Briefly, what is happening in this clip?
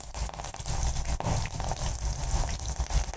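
Batter-coated banana flower pakodas deep-frying in hot oil, a steady crackling sizzle as the pieces go in and bubble.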